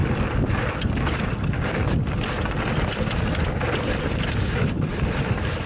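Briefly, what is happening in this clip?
Raleigh Tekoa 29er hardtail mountain bike descending a dirt singletrack: constant wind rush on the microphone and tyre noise on dirt, with frequent knocks and rattles over bumps.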